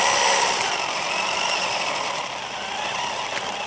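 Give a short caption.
Radio-controlled car's motor and drivetrain whining as it drives, the pitch rising and falling with throttle, over the rattle of its tyres on the ground.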